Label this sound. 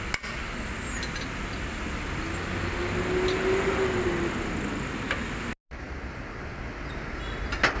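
workshop ambience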